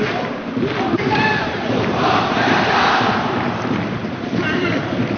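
Football stadium crowd noise: a steady hum of voices from the stands, with a few louder calls standing out about a second in and again near the end.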